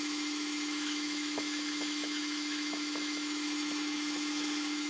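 Metal lathe turning a brass piston while a parting tool cuts a groove in it, the audio sped up tenfold: a steady high hum over hiss, with scattered short ticks.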